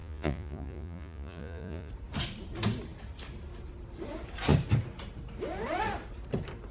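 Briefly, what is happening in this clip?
Tie-down strap being handled around a plastic kayak.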